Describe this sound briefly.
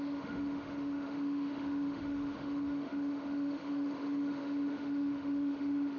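Boeing 777-300 airliner's two jet engines running at takeoff power during the takeoff roll: a steady loud engine noise with a constant hum underneath.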